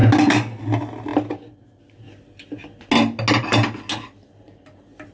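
Aluminium pressure cooker lid being unlocked and lifted off: metal clanks and clinks in two clusters, near the start and again about two and a half seconds in.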